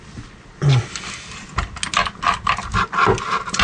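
Small steel cylinder bolts clinking against each other as they are gathered up by hand, a rapid, irregular run of light metallic clicks.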